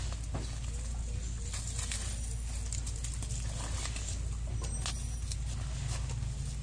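A blade scraping and digging into dry, crumbly soil by hand, with loose earth and bits of root pattering down in short, irregular scrapes and clicks.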